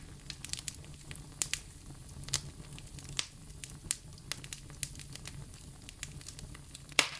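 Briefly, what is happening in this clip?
Wood fire crackling in a fireplace: a steady low rumble of flames under frequent small snaps.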